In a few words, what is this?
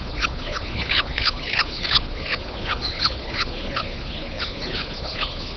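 parrot chick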